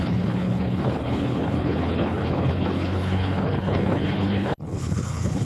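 Motorcycle engine running at a steady speed while riding, with wind noise on the microphone. The sound cuts out for an instant near the end, then resumes.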